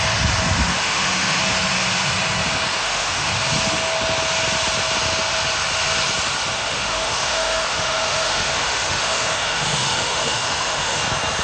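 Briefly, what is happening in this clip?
Turbofan engines of an Embraer E-Jet airliner running at taxi power as it taxis past: a steady rushing hum with a constant high whine over it, and a couple of brief light knocks.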